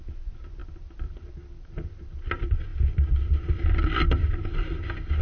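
Handling noise on a helmet-mounted GoPro as the helmet is unbuckled and taken off: rubbing, knocks and clicks over a low rumble on the microphone. It grows louder about two and a half seconds in.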